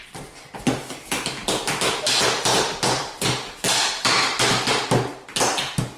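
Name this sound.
wooden spoon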